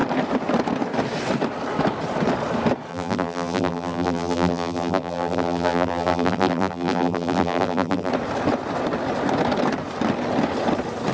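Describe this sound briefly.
Alpine slide sled running down its track: a loud, steady rushing rumble with no breaks.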